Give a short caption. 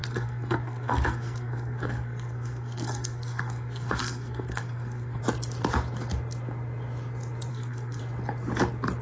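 German shorthaired pointer gnawing on a beef soup bone: irregular crunches and cracks of teeth on bone, with wet chewing, often several in quick succession, over a steady low background hum.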